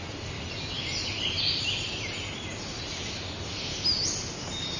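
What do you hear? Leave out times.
Outdoor ambience of small birds chirping and twittering over a steady low background noise.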